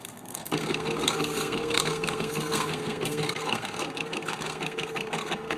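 Small charcoal-fired Stirling engine running fast: a dense mechanical rattle over a steady whine, starting abruptly about half a second in.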